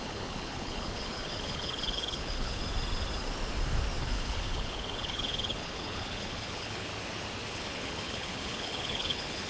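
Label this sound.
rain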